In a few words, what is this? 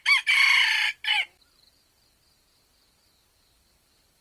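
rooster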